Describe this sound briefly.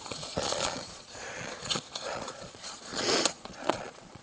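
Mountain bike rolling over a freshly cut dirt trail: irregular crunching from the tyres.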